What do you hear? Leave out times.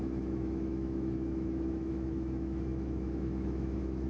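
Boeing 757-200's jet engines heard inside the passenger cabin during the climb after takeoff: a loud, steady drone with a strong humming tone over a deep rumble.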